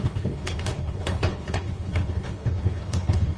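Light, irregular taps and clicks, a few a second, of fingers pressing a strip of double-sided tape against the underside of a kitchen cabinet.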